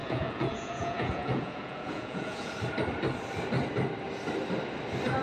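E657 series electric multiple unit pulling out of the station, its cars rolling past close by with a rapid clatter of wheels over the rails.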